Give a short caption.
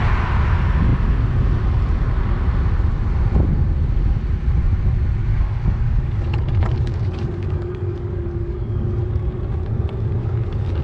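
Wind rumbling against the microphone of a camera riding along on a bicycle, a steady low buffeting.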